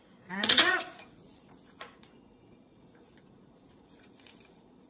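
A brief voice sound about half a second in, then faint scratching and tapping of a colored pencil on paper.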